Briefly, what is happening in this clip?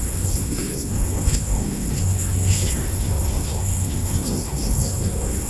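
Steady insect chorus of two shrill, unbroken high tones, over a low steady rumble.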